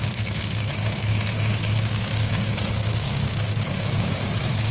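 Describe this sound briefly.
Top Fuel dragster's supercharged nitromethane-burning Hemi V8 idling, loud and steady, with no revving.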